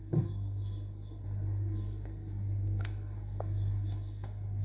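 A spoon knocking sharply once about a third of a second in, then a few lighter clicks as thick cream is scooped and scraped off it. Under this run a steady low hum and faint high chirps repeating every second or so.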